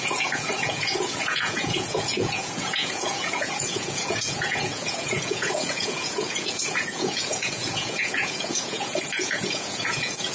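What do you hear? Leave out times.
Steady rain falling, with many close drops and drips ticking on the potted plants and the wet balcony floor.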